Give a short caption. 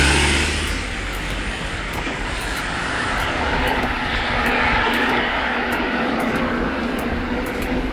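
Wind rushing over an action camera's microphone and tyre noise while riding a mountain bike beside traffic, with passing vehicle engines.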